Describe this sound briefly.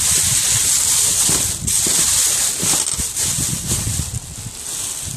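Irregular rustling of crinkly plastic sheeting being handled, swelling and fading, with a few light knocks.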